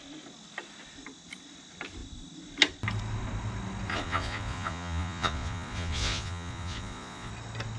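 Scattered light metal clicks and clinks from handling the spring compressors and tools, with one sharp clack about two and a half seconds in. A steady low hum sets in just after the clack and carries on.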